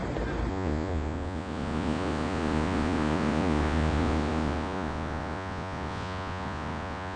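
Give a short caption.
Steady traffic noise from a busy city road.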